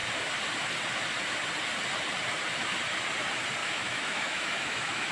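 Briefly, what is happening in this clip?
Waterfall pouring over a rock face into a shallow pool.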